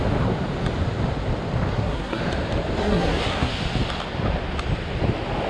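Ocean surf breaking and washing over a rock ledge, a continuous rushing wash, with wind buffeting the microphone.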